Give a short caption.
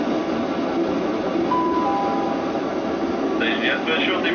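Interior of a Class 158 diesel multiple unit drawing into a station: a steady engine and running drone.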